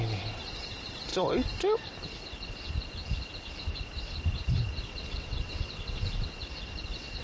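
Night insects chirring steadily, a continuous high buzzing tone with a fast pulsing above it. About a second in, two short loud vocal sounds break in, one right after the other.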